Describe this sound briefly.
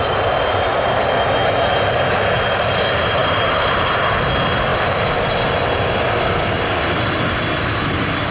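Embraer E170 regional jet's twin turbofan engines spooling up to takeoff thrust.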